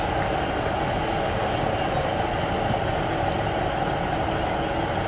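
Diesel multiple unit's engines idling steadily while the train stands at the platform.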